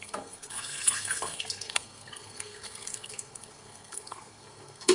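Water poured from a plastic jug into an empty stainless steel saucepan, splashing most loudly over about the first two seconds, then faint trickling and drips.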